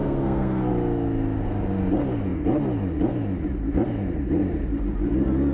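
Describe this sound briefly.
Suzuki Hayabusa's inline-four engine, breathing through an Atalla stainless-steel aftermarket exhaust tip, pulls up through the gears several times. The pitch climbs and drops at each shift.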